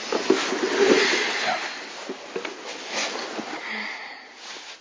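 A woman crying softly: breathy sobbing and sniffing, fading towards the end.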